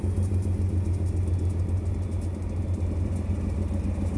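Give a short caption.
GE and EMD diesel-electric freight locomotives working under throttle as they pass: a loud, steady low diesel rumble with a pulsing beat, with rail noise over the top.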